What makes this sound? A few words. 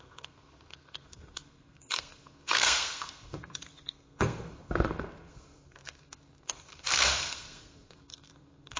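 impact driver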